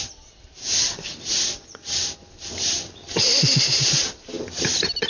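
Young kitten hissing in a string of short breaths while a hand play-wrestles it. About halfway through comes a louder scuffle, with the kitten scrabbling and scraping on the woven plastic sack it lies on.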